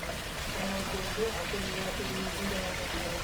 waterish areas, Shugakuin Imperial Villa, Kyoto - streams
gardens sonority
dark green lights, curves of water from all directions, liquid flow
Kyōto-fu, Japan, 1 November 2014, 15:41